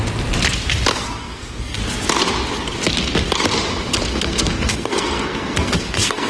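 Tennis rally: a string of sharp racket strikes on the ball, with bounces, coming every second or so over a steady low background hum.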